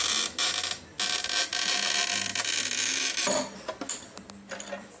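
QEP manual tile cutter's scoring wheel scratching across a piece of mirror glass, a rough hiss in two pushes lasting about three seconds, then one sharp crack about three and a half seconds in as the glass snaps along the score under the cutter's breaker.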